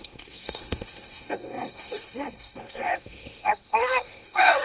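Twenty-day-old beagle puppies whimpering in a string of short, high squeaky calls, starting about one and a half seconds in and growing louder, the last few wavering up and down.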